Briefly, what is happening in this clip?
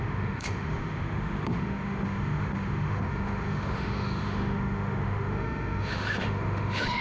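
Fishing gear handled in a plastic kayak.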